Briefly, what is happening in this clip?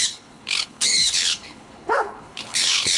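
Sun conures screeching over and over.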